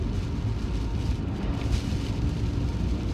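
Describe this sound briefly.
Heavy rain falling on a van's roof, heard from inside while driving, over a steady low rumble of road and engine noise.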